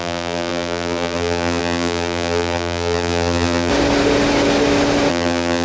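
A steady mechanical hum with a constant pitch, over a background of street noise.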